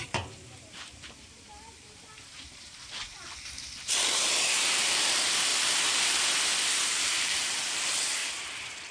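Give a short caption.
A metal ladle stirs spices frying in oil in a steel wok.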